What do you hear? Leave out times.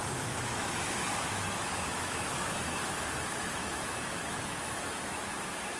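JR East KIYA E195 rail-carrier train approaching and passing close by.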